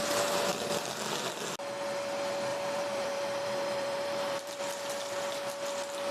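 AGARO Rapid 1000-watt wet and dry vacuum cleaner running with a steady high whine over rushing air. It blows air at first, then sucks up dry corn kernels and chickpeas through the hose. The sound breaks off for a moment about one and a half seconds in.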